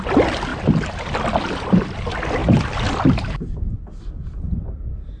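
Kayak paddle strokes: the blades dipping and splashing in the water, about six strokes over four seconds, with water rushing along the hull. About three and a half seconds in it drops abruptly to a much quieter background.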